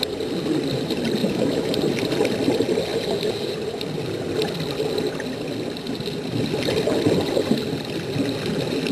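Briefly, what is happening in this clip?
Air bubbles gurgling underwater in a continuous stream, as from a diving helmet that is fed air from the surface.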